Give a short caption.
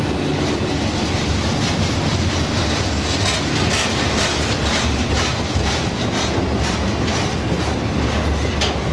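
CSX intermodal freight train's cars rolling past, loaded with highway trailers on spine flatcars: a steady rumble with the wheels clicking over the rail joints.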